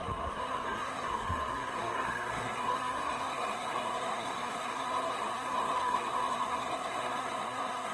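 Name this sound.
vacuum cleaner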